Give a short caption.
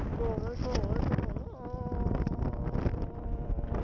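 Strong wind buffeting the camera microphone on an open chairlift in a snowstorm, a steady heavy rumble.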